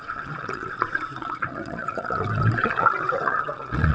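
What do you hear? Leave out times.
Scuba diver breathing through a regulator underwater.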